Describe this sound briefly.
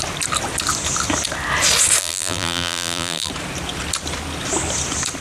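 A person biting and chewing cooked frog meat close to the microphone: irregular sharp crunching clicks and mouth smacks.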